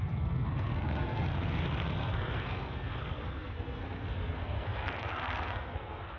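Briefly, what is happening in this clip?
Lockheed U-2's single turbofan jet engine at climb power as the aircraft lifts off from a touch-and-go and climbs away.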